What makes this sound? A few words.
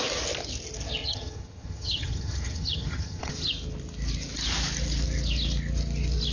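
bird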